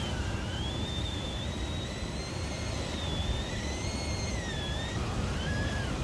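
Stainless-steel whistling kettle on a portable gas stove whistling at the boil, a high thin whistle that slowly wavers up and down in pitch and breaks into short pieces near the end. Steady surf and wind noise lie underneath.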